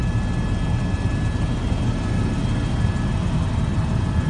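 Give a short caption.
Helicopter in flight heard from inside the cabin: a steady, loud rumble of rotor and turbine engine with faint, steady high-pitched whines over it.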